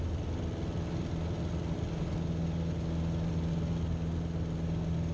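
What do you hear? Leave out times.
Citabria light aircraft's piston engine and propeller running steadily in flight, a constant low drone with no change in pitch.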